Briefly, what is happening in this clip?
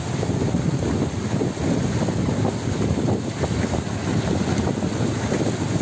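A net full of small tuna thrashing and splashing at the side of a boat: a dense, steady patter of splashes, with wind on the microphone and men's voices under it.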